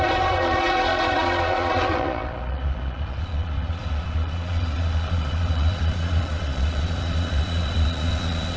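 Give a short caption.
Freight locomotive's multi-note air horn sounding three long blasts, the last two with only a brief break between them. After the horn stops, the rumble of the diesel locomotives and their wheels on the rails grows steadily louder as the train approaches.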